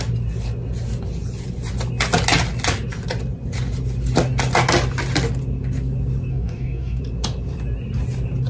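Tarot cards being handled on a tabletop: a few short papery slaps and rustles as cards are picked up and laid down, the loudest in clusters about two and a half and four and a half seconds in, over a low steady hum.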